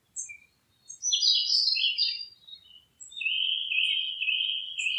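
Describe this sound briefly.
Birds calling and chirping, with runs of short high chirps and longer, lower calls coming in bursts with brief gaps.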